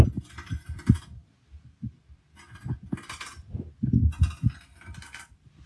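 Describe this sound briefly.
A large cleaver-style knife cutting and scraping along a raw tuna fillet on a wooden cutting board. The wet fish thumps and knocks as it is handled on the board.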